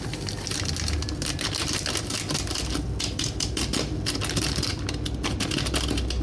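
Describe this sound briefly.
Small paper sachets of baking powder and vanilla being torn open, crinkled and shaken out over a mixing bowl: a run of irregular crackly rustles.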